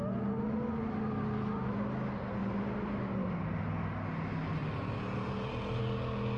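A truck's engine held at high, steady revs with its tyres spinning in a smoky burnout, the engine note staying nearly level throughout.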